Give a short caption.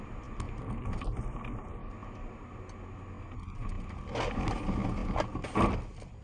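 A car driving, heard through its dashcam: steady engine and road rumble.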